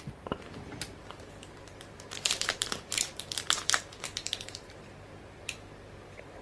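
Foil wrapper of a Pokémon Sword and Shield booster pack crinkling as it is torn open by hand, in a cluster of quick crackles from about two and a half seconds in, after a few faint clicks.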